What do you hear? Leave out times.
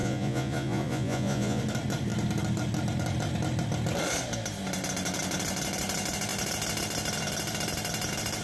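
Twin-cylinder two-stroke Mobylette moped engine running at a fast idle and revved hard several times.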